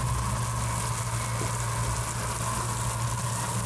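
A steel pot of water at the boil on a gas stove, a steady low hiss with a steady hum underneath.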